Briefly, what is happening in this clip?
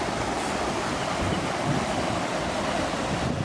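Muddy floodwater rushing steadily down a river channel in spate, churning over stones and gravel banks, with wind buffeting the microphone.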